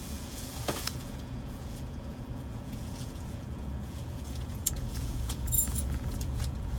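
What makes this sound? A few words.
car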